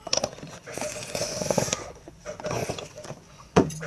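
Plastic squeeze bottle of body wash being squeezed, gel and air coming out of the nozzle in a few short hissing, squelching spurts, then a sharp click near the end as the bottle is put down or capped.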